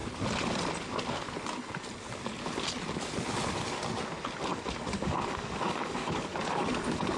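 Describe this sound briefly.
Mountain bike riding down a rough trail: tyres rolling over dirt, roots and rocks, with the bike rattling and knocking over the bumps in a dense, irregular clatter.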